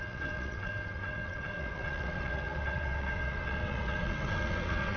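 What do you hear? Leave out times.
Diesel locomotive engines rumble steadily and grow louder as a four-unit Norfolk Southern light engine move led by an EMD GP40-2 approaches.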